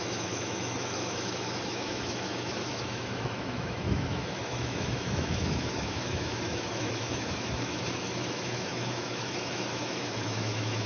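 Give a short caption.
CNC wire-cut EDM machine running and cutting, with sparks at the wire and coolant flowing.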